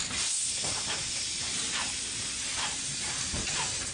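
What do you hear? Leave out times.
Festo pick-and-place robot arm, driven by a DNCE rod-style actuator, running through its cycle.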